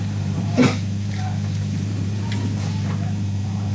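A steady low hum, with one brief sharp sound just under a second in.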